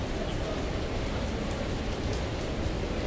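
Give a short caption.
Heavy rain falling, a steady, even hiss.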